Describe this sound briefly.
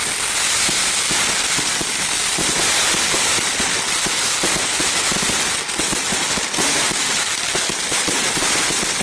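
Consumer 1.4G fireworks going off in quick succession: a loud, dense crackle of shots and bursting stars.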